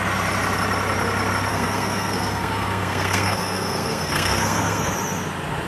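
A JCB backhoe loader's diesel engine running steadily as the machine moves with its front bucket raised, the engine note changing a little about halfway through. A high, rapid trilling comes and goes above it.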